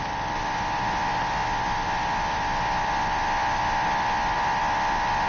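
Steady electrical hum, a held tone with fainter overtones that slowly swells, over the hiss of an old film soundtrack.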